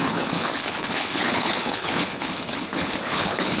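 Plastic wrapping film of a toilet-paper multipack crinkling quietly as a hand pulls at it to open it along its perforation, with a few soft crackles.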